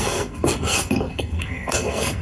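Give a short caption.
Close-miked chewing of a mouthful of curried boiled egg, with wet smacking and many small mouth clicks throughout.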